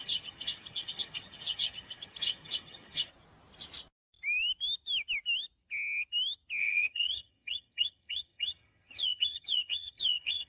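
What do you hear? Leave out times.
Birds calling, in three abrupt sections: first a loud, dense chorus of many small birds chirping.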